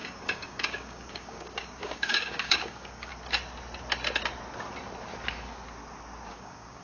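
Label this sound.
tent poles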